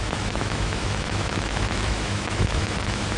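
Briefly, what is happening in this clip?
Hiss and low hum with irregular scattered crackles, the surface noise of an old film soundtrack.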